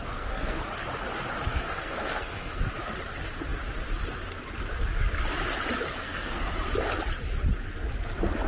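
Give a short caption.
Small sea waves washing onto a sandy beach, with wind rumbling on the microphone.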